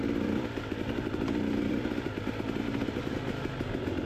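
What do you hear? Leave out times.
2021 KTM EXC 300 TPI single-cylinder two-stroke enduro bike's engine running under throttle as it is ridden, its note rising and falling a little.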